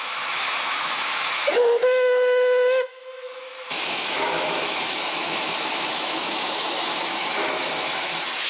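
Narrow-gauge steam tank locomotive giving one short departure blast on its brass steam whistle about one and a half seconds in, a single steady note lasting just over a second, over the hiss of steam. From about three and a half seconds in there is a steady loud hiss of steam venting around the cylinders as the engine makes ready to move off.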